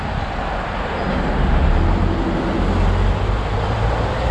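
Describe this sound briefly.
Car driving slowly.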